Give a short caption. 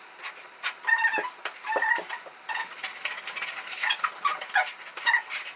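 Feet thumping and shuffling on a wooden parquet floor during dancing.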